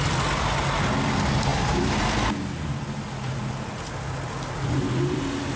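Lowered cars' engines and exhausts at crawling speed: a loud low engine note as a Porsche 911 pulls away, dropping off abruptly about two and a half seconds in. A black lowered Nissan Z then runs quieter as it rolls forward, with a short rise in revs near the end.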